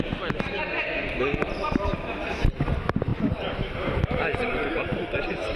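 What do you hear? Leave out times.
A futsal ball thudding and bouncing on the wooden floor of a sports hall, echoing, with players' voices calling out over it.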